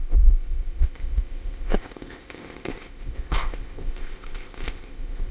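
Plastic courier mailer bag crinkling and rustling as it is handled and worked at with a small knife, in uneven scratchy bursts over a low rumble of the phone being handled.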